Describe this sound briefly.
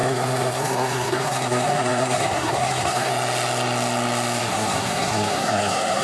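Turbocharged diesel pulling tractor running flat out while dragging a weight-transfer sled.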